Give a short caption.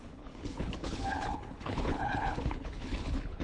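Chromag Rootdown hardtail mountain bike rolling down a rough dirt trail, heard from a body-mounted action camera: steady tyre and trail noise with rapid rattling knocks from roots and rocks, and a few short tones.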